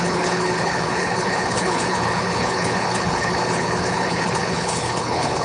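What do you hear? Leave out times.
ALTCK36A slant-bed CNC lathe turning a long metal shaft: the spindle and cutting tool run steadily, a constant machine noise with a hum, a few steady high tones and scattered light ticks.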